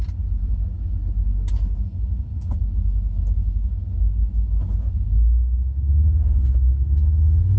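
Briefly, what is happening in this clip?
Car engine running steadily at low revs.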